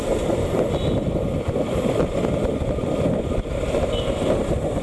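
Wind buffeting the microphone of a rider moving at speed on a Bajaj Pulsar NS200 motorcycle, a steady low gusty rumble with the bike's engine running underneath.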